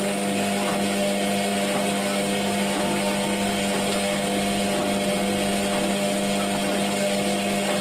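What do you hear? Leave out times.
Hotpoint Aquarius WMF720 washing machine's motor humming steadily as it turns the drum during the wash.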